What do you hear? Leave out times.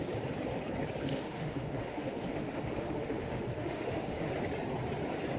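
Small waterfall rushing steadily close to the microphone: an even, unbroken wash of falling water.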